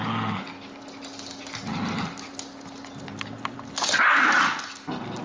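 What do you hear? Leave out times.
Small dogs, a Shih Tzu and a Maltese, panting, with several short loud bursts of noise.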